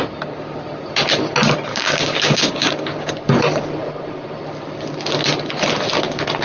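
Plastic food wrapping crinkling and tearing as it is peeled off a log of surimi, in several bursts: from about a second in, briefly near the middle, and again near the end.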